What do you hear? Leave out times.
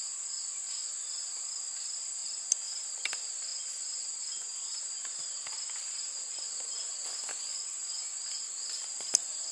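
Crickets and other insects singing.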